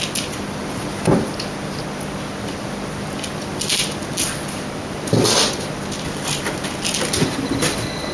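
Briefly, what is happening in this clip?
Ragdoll kittens playing: irregular paw taps, thumps and brief scrabbling on cardboard scratchers and a laminate floor.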